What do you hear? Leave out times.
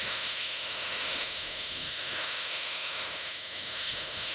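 Steam hissing loudly and steadily from a 15-inch gauge Romney, Hythe & Dymchurch Railway steam locomotive as it approaches slowly, steam venting low around its front end.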